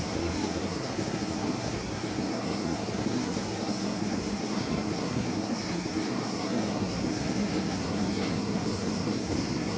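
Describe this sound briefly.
MTR M-Train (Metro-Cammell electric multiple unit) running, heard from inside the car: a steady rumble of wheels and running gear.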